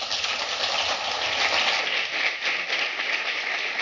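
Audience applauding, starting abruptly and easing off a little after about two seconds.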